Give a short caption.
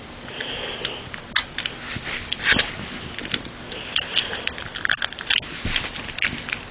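Irregular small clicks and snaps of metal and plastic Beyblade parts being fitted and twisted together, about twenty in all, some sharp and loud.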